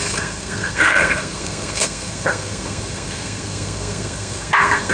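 Steel divider points scratching arcs into a steel layout table: a few short, faint scrapes and a tick, then two louder short rasps near the end.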